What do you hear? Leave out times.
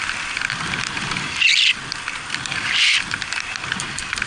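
Bicycle riding on a wet, rain-soaked paved path.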